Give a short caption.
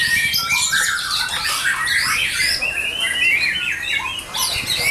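Several caged white-rumped shamas (murai batu) singing at once: a dense, unbroken tangle of fast whistled phrases, sharp notes and trills overlapping one another.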